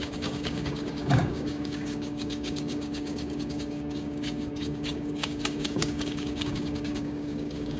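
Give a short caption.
Wide bristle paintbrush dry-brushing white acrylic latex paint over a cast concrete statue: light, scratchy strokes and rubs in uneven bursts, over a steady low hum.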